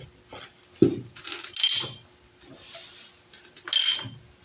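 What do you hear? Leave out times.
Metal clunks and clinks from the rotating assembly of a bare Honda D16Y7 engine block as its crankshaft is turned over.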